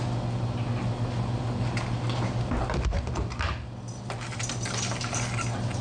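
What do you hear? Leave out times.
Scattered clicks and knocks from objects being handled.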